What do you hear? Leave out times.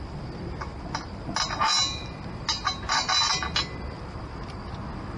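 Steel chain and its hook hardware clinking against the tip of a MaxxHaul truck crane's steel boom as they are handled by hand, in two bursts of rattling clinks.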